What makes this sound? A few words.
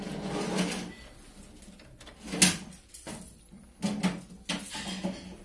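CD tray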